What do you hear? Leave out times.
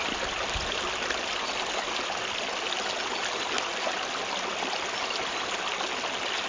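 Steady sound of a shallow stream running.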